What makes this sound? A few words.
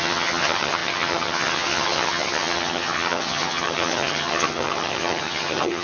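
deep frying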